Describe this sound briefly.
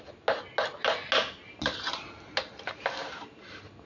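A spoon stirring thick gram-flour batter in a bowl.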